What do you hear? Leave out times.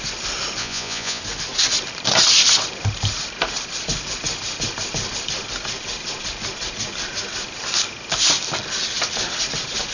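Ink blending brush rubbed in quick repeated strokes over cardstock: a soft, steady brushing scrub.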